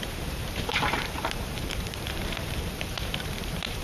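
Wood fire crackling quietly, broken by a few sharp pops, the loudest about a second in.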